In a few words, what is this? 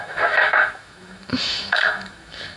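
fork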